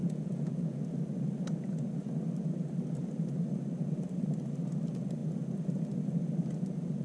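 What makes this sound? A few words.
campfire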